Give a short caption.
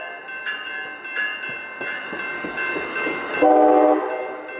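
Railroad crossing bell ringing while an approaching Amtrak passenger train sounds its horn for the grade crossing in four blasts, the first and last long.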